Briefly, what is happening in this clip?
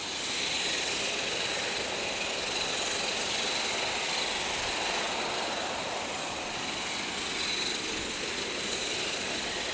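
De Havilland Canada Dash 8-400 turboprop taxiing.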